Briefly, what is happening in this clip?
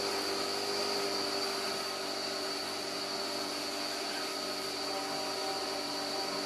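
Electric pressure washer running, its motor and pump held at a steady pitch under the hiss of the water jet.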